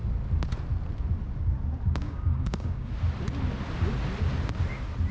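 Fireworks bursting overhead: about nine sharp cracks at irregular intervals, some in quick pairs, over the steady rush of the sea.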